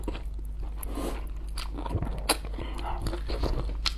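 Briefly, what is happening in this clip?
Close-miked mouth sounds of eating noodles: wet chewing and smacking clicks throughout.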